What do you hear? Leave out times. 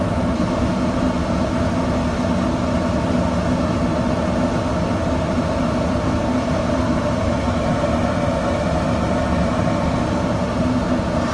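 Steady mechanical hum of a Camp Chef SmokePro pellet smoker's fan running while it smokes, holding one even pitch throughout.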